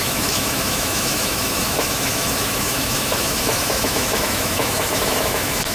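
Water in a red-eared slider turtle tank: a steady hiss of moving water with small clicks about once a second, and one sharper click near the end.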